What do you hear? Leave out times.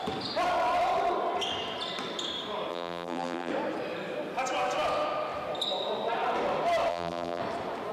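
A basketball bouncing on a hardwood court, with players calling out and shouting during live play, echoing in a large gym.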